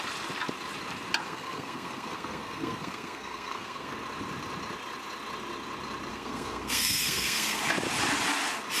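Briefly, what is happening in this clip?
Tipper semi-trailer dump truck running with its body raised while a load of soil slides out.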